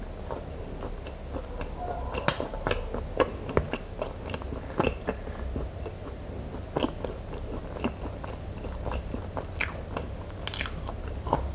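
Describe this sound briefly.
A person biting and chewing boiled velvet bean (Mucuna) seeds, which are dense and chewy, with irregular small crunches and clicks.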